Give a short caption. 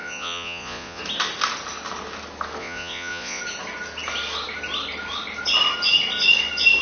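Pet cockatiels chirping in a cage: a busy run of short chirps.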